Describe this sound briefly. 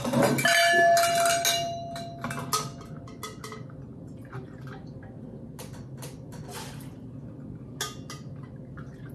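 Metal measuring cups clattering.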